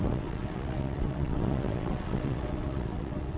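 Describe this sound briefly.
Vehicle ferry's engines running with a steady low drone and hum, with wind blowing on the microphone.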